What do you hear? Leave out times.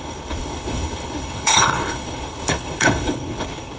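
A few sharp clicks and clinks of a nylon spatula against a nonstick frying pan.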